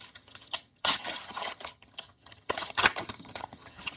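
Wrapper of a Panini Contenders hockey trading card pack being torn open and crinkled by hand, in several crackling rips, the loudest about a second in and about three seconds in.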